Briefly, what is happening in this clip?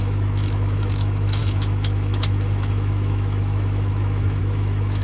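A steady low electrical hum from running pond equipment, with scattered light clicks and taps of a socket being turned as nuts are tightened onto bolts of the slide valve's pump fitting.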